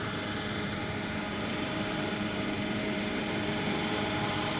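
Radio-controlled AS-350 Ecureuil scale model helicopter running steadily with a whine of several held tones over rotor noise, growing a little louder as it hovers low over the grass coming in to land.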